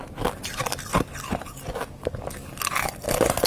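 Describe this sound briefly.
Freezer frost and thin sheets of ice being bitten and chewed close to a clip-on microphone: a dense run of crisp crunching and crackling.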